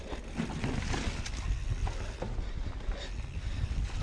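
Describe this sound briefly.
Enduro mountain bike riding down a dirt trail covered in dry leaves.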